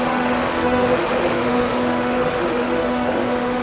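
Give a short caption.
Class 91 electric locomotive and its train at close range.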